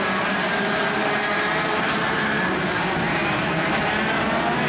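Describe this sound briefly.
Several speedway midget race car engines running together on a dirt oval, their pitches rising and falling as the cars go through the turns.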